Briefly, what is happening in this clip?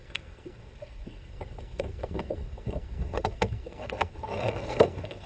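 Small waves lapping and slapping against a fiberglass bass boat's hull while a hooked bass is played on rod and reel, with a few louder splashes at intervals.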